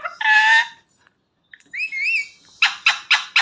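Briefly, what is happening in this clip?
Rose-ringed parakeet (Indian ringneck) calling: two rising whistles, a short warbling chatter, more wavering whistles.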